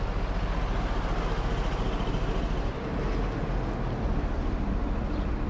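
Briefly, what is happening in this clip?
Road traffic with loaded logging trucks' diesel engines passing: a steady engine drone over tyre noise.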